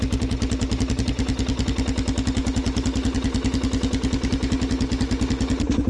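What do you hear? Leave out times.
Dirt bike engine running: it idles steadily just after being started.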